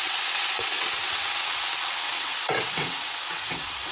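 Marinated chicken pieces sizzling in hot oil in a nonstick frying pan, a steady hiss that fades slightly. One sharp knock a little past halfway.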